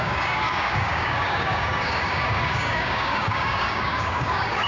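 Echoing din of a busy indoor volleyball hall: voices from players and spectators, with balls thudding on the court floor every so often.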